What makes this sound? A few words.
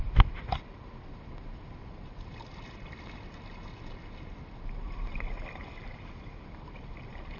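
kayak paddle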